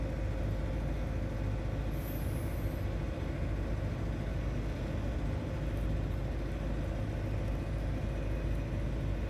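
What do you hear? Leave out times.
Steady low rumble of ship's engines and machinery, with a constant hum over it and no change in level.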